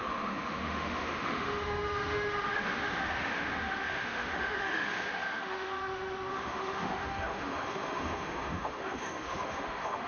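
A Great Western Railway diesel multiple unit passes through the station: a low diesel engine drone as it approaches, then a loud high hiss of wheels on rail as it runs past, from about seven seconds in.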